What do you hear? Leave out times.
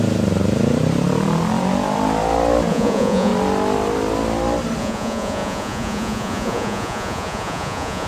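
Industrial band sawmill running and cutting logs.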